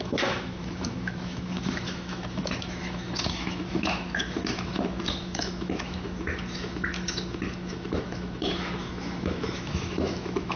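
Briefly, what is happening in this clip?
Plastic squeeze bottle of white school glue being squeezed hard into a bowl, giving irregular squelching pops and clicks as glue and air spurt from the nozzle, over a steady low hum.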